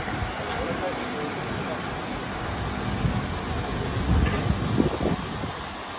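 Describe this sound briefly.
PVC pipe extrusion line running: a steady mix of machine noise from the extruder, vacuum tank pumps and haul-off, with a thin constant high whine over it.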